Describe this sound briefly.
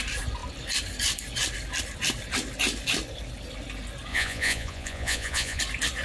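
Knife blade scraping the scales off a large carp on wet concrete.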